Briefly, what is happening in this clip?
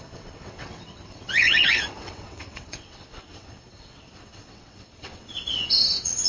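Cockatiels calling, chirps and short whistles in three spells.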